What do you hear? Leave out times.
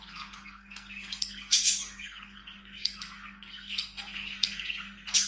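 Budgerigar chattering and warbling without a break.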